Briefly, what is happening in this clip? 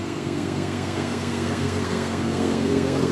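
A motor vehicle engine passing by.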